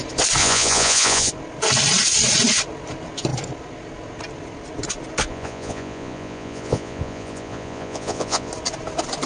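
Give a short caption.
Welding arc on an aluminium intercooler end tank.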